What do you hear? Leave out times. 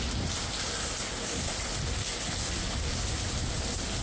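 Heavy rain pouring steadily, a dense hiss of drops on pavement, walls and roofs, with an uneven low rumble underneath.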